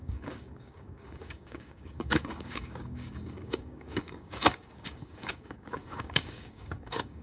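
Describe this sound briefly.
Bubble wrap crinkling and rustling in the hands as it is pulled off a cardboard box and handled, with irregular crackles.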